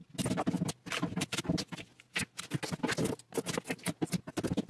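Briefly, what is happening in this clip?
Rigid polyurethane foam insulation being broken and pulled out of a refrigerator cabinet by hand and with a claw hammer: an irregular crackle of snapping, crunching and scraping, with a couple of brief pauses.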